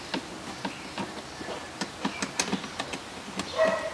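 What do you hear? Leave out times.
Hand screwdriver driving self-tapping screws into a plastic glovebox: a run of irregular small clicks and creaks.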